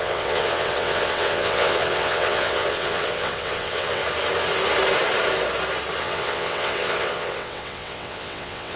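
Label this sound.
dump truck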